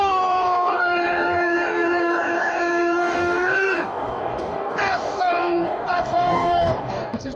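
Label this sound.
commentator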